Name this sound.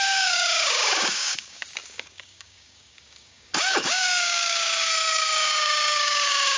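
air ratchet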